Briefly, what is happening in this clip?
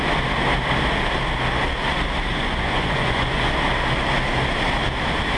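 Steady loud rush of air blasting up through an indoor vertical wind tunnel's flight chamber, buffeting the microphone, with a constant low hum underneath.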